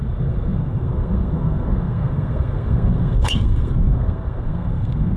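Strong wind buffeting the microphone, with the sharp crack of a driver striking a golf ball off the tee about three and a half seconds in.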